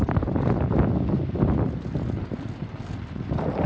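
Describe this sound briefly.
Strong wind buffeting the phone's microphone.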